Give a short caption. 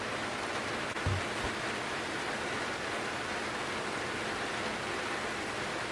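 Steady rain falling, an even hiss.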